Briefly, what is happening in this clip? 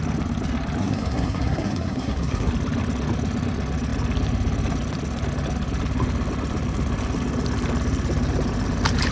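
Boat motor running steadily, a low even hum.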